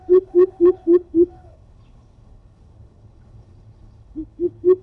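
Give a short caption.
Greater coucal giving its deep hooting call.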